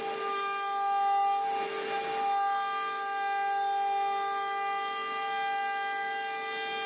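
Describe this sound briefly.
Multicam SR2412vi CNC router's spindle running with a steady high-pitched whine as the bit cuts through a sheet on the table, with several stretches of louder, rougher hissing cutting noise.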